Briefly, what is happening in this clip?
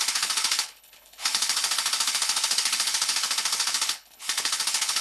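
Prototype Shoei MG42 airsoft electric gun with a high-cycle motor firing full-auto bursts at a very fast rate.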